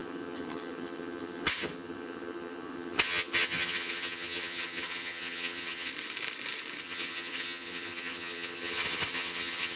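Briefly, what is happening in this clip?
Stick welding with a 6013 rod.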